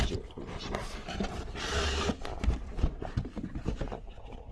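Rummaging in a cardboard box: cardboard flaps and sides scraping, rubbing and knocking, with a longer scraping rub about two seconds in.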